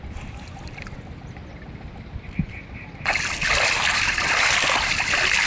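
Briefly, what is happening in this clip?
Shallow water splashing and sloshing as a cast net is hauled in by its rope.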